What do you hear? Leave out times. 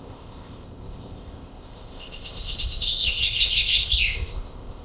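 Shrill outdoor wildlife calls.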